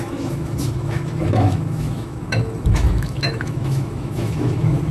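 A few light, separate clinks of a utensil against a dish or pot, over a faint steady low hum.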